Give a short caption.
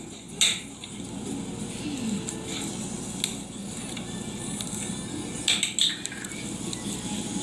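Slime squishing and crackling as it is tipped out of plastic cups into a plastic bowl, with foam-bead slime giving scattered sharp clicks and pops over a low steady background noise.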